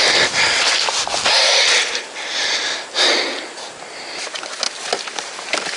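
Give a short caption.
A man breathing hard in loud, rushing gasps.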